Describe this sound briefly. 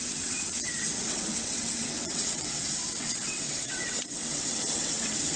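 Victorian Railways J-class steam locomotive running slowly toward the listener, a steady sound with no clear beat.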